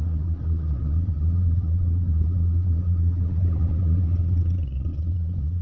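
Low, steady rumble of a moving vehicle heard from inside it: engine and road noise on a wet road. It starts abruptly at the very beginning and then holds level.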